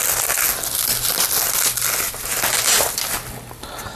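Bubble wrap being handled and pulled open by hand: plastic crinkling with many sharp crackles, dying down after about three and a half seconds.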